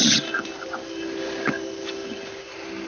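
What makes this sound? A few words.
breathing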